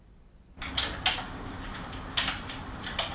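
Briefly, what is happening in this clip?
Typing on a computer keyboard.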